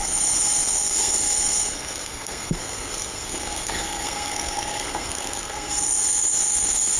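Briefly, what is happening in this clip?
A scuba diver's breathing heard underwater through the regulator.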